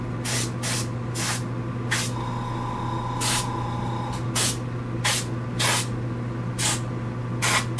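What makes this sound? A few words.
airbrush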